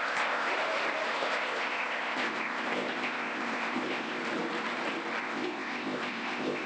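A large crowd applauding steadily, a dense even clatter of many hands clapping.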